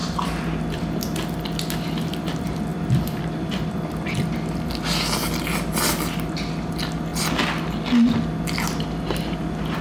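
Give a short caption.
Close-miked eating: chewing with repeated crisp crunches and wet mouth clicks and smacks, irregular throughout, as rice noodles, raw greens and crisp pork rinds are eaten.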